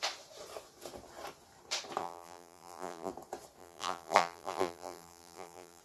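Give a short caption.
Gloved hands handling wires and connectors on a 3D printer.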